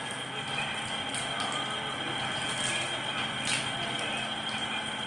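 Water spraying from a thumb-pinched garden hose onto a hanging carpet, a steady hiss and patter, rinsing the detergent out of the pile. It cuts off suddenly near the end.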